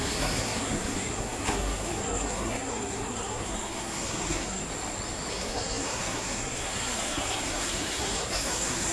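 Steady rumble and hiss of road traffic on the elevated road overhead, with a thin high tone throughout and a few short, faint higher whines.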